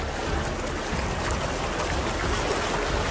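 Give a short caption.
Muddy floodwater running fast over a street, with a steady rushing and splashing and a steady low rumble underneath.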